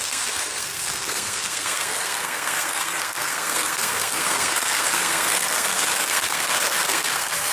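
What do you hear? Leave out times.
A Kamui Gold/Silver Japanese sparkler burning, with a steady fizzing hiss of spitting sparks and a few sharper crackles.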